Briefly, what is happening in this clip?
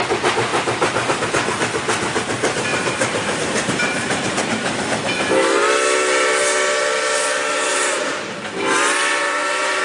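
ALCO 2-8-0 Consolidation steam locomotive working hard past, with rapid exhaust beats.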